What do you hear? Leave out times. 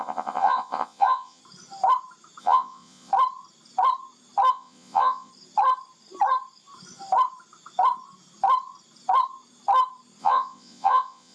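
Barred rail (tikling) calling: a dense run of rapid harsh notes.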